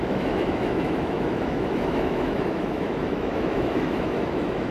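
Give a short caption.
R160A subway train pulling into the station and braking to a stop.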